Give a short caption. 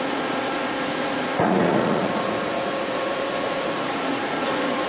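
Ficep CNC steel-processing machine running with a steady hum, broken by a series of sharp metal knocks and clanks as its marking and clamping units strike and grip the steel.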